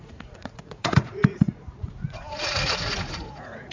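Outdoor pole vault attempt with voices around it: a few sharp knocks, then a loud rushing burst of noise about two and a half seconds in as the vaulter drops onto the foam landing pit.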